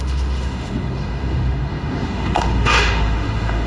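Steady low street rumble of traffic, with a sharp click about two and a half seconds in and then one brief car-horn toot.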